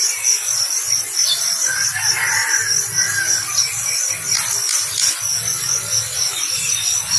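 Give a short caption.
Insects chirping in a steady, pulsing chorus.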